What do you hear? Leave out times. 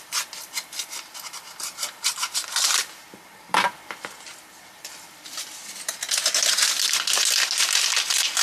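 Small plastic packet being cut open with scissors.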